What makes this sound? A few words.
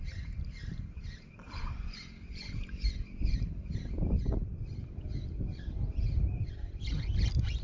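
fishing reel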